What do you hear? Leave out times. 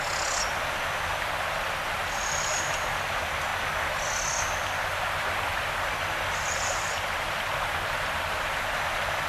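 Steady rush of flowing river water.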